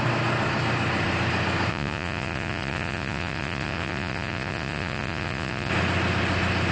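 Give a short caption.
Tadano ATF 80-4 mobile crane's diesel engine idling steadily.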